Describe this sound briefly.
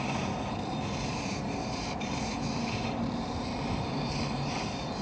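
Graphite pencil scratching across paper on a lightbox, a faint dry scraping in a series of strokes with short breaks between them.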